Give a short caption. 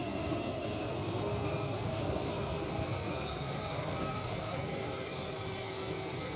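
Airbus A321-231's twin IAE V2500 turbofans at taxi power: a steady jet whine and rush as the airliner rolls past and away.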